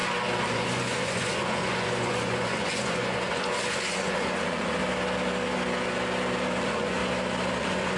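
Tractor-PTO-driven Posch post peeler running steadily under the tractor's engine hum, its cutter head shredding bark off eucalyptus logs pushed through on a second pass at maximum peeling. A sharp knock near the end.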